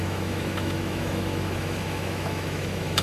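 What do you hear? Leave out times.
A small engine running steadily at a low, even pitch. Over it come a few scattered sharp metal clicks as a wrench works the bolts of a pipe flange adaptor.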